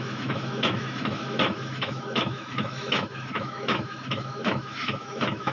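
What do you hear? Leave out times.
Photocopier running a copy cycle as its scanner light bar sweeps under the glass.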